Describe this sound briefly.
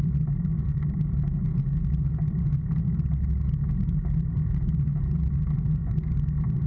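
Steady low rumble of wind and road vibration picked up by a camera mounted on a road bicycle riding on asphalt.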